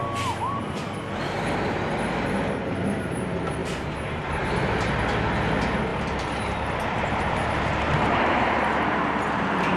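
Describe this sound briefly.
Fire trucks' diesel engines running as the apparatus pulls up and positions.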